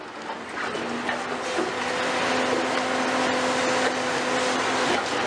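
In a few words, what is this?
excavator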